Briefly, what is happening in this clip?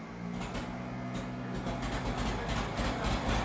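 A 1926 Chevrolet Superior K's four-cylinder engine is cranked on the electric starter in four rhythmic bursts with pauses between them.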